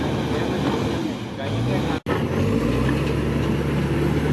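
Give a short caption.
Komatsu crawler bulldozer's diesel engine running steadily under load as it pushes earth and rock.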